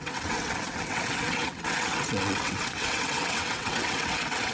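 Brown paper sandwich wrapper being folded over and crumpled into a ball by hand, a continuous crackling rustle.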